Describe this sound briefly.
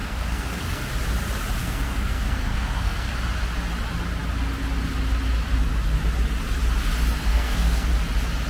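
City street traffic: cars passing with a steady low rumble and tyre noise.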